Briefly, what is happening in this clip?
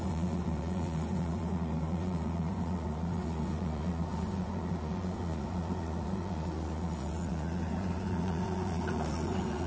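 Tata Hitachi ZAXIS 220 crawler excavator working: its diesel engine runs steadily under load with a whine from the hydraulics that comes and goes as the boom and bucket move, and a few knocks of the bucket against rock.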